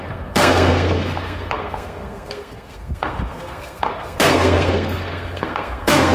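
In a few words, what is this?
gunshot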